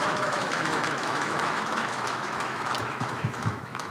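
Audience applauding, dying away near the end.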